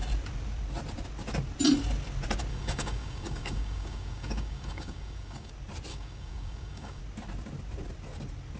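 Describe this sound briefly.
Paintbrush scratching and dabbing oil paint on the palette and the painting panel in faint, irregular strokes.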